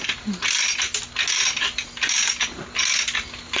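Ratchet clicking in short bursts of rapid clicks, about every three-quarters of a second, from the hoist gear holding the giant pumpkin as it is worked.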